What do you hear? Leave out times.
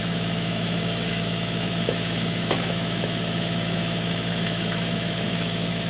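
John Deere 3032E compact tractor's three-cylinder diesel engine running steadily, with a few brief swells in level as the 370B backhoe works.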